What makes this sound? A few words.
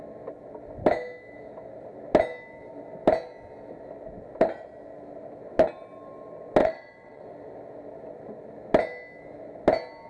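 gunshot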